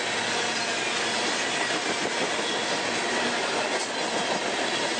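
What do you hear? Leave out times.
Steel wheels of a freight train's tank cars rolling past close by: a steady rumble and clatter on the rails, with a thin wheel squeal over it.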